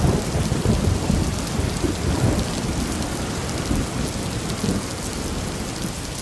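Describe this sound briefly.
Recorded rain falling steadily, with a low rumble of thunder that slowly dies away.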